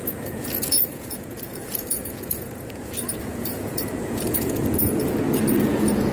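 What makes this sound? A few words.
footsteps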